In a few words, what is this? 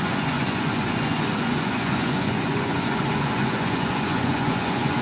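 combine harvester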